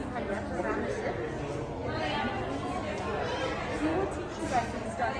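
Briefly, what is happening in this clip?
Indistinct chatter of several people talking at once, continuous throughout, in a large indoor room.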